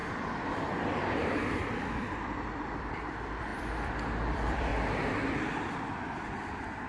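Road traffic: cars driving past on the street alongside, a steady wash of engine and tyre noise that swells into a low rumble about three and a half to four and a half seconds in as a vehicle passes close.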